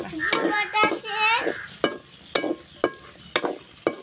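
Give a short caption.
Snails in their shells frying in hot oil in a metal pan, sizzling, while a spoon stirs them with repeated scrapes against the pan and clicks of shell on shell.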